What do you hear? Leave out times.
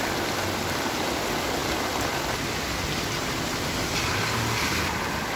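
Heavy rain pouring down onto a flooded street: a steady, dense hiss of drops splashing into standing water.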